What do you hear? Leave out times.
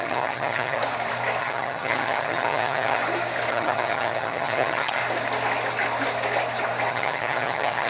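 Hot tub circulation pump running on its timed 10-minute cycle: water churning and trickling steadily over a steady motor hum.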